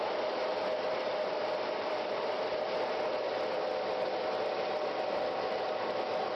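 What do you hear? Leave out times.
A bank of small froth flotation cells running, their impeller drives agitating and aerating copper-ore slurry. The sound is a loud, steady machine drone with a constant hum that does not change.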